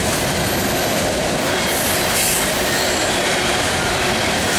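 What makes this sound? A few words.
freight train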